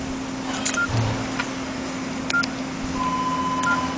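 Nokia N95 8GB key tones: three short high beeps about a second apart as keys are pressed, with faint button clicks, then a steady tone held near the end. A low steady hum runs underneath.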